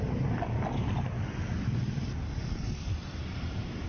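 City road traffic at a street intersection: cars and motorcycles passing in a steady rumble.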